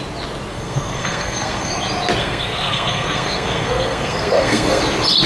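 Low background noise with faint short high chirps, stronger near the end, and a single light click about two seconds in.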